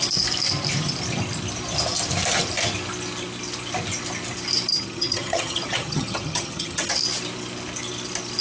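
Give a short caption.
Scattered light clicks and taps as cats bat a cat toy with a green plastic egg-shaped base and a feather wand on a tile floor.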